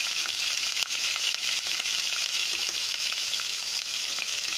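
Cumin seeds and chopped green chillies sizzling steadily in hot oil in an aluminium pressure cooker, stirred with a steel spoon, with scattered crackles and a sharp click about a second in.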